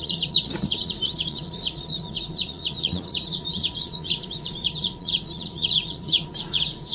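A crowd of baby meat chicks peeping nonstop: many rapid, high, downward-falling peeps overlapping.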